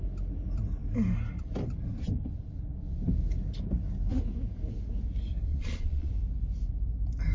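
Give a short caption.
Low, steady rumble of a car driving, heard from inside the cabin, with scattered crackles from a plastic snack wrapper being handled.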